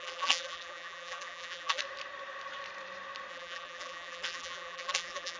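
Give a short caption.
Plastic Rubik's cube being turned by hand: irregular quick clicks and clacks as the layers are twisted, over a steady faint high hum.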